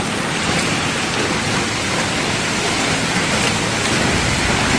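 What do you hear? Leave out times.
Hail pelting a courtyard's walls, ledges and roofs.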